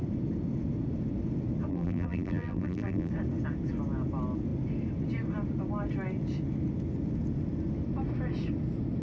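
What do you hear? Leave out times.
Steady low rumble of an airliner's engines and airflow heard inside the cabin in flight, with a voice talking over it at times.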